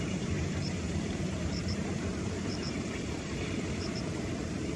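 Distant jet engines of an Airbus A321 at takeoff thrust: a steady low rumble.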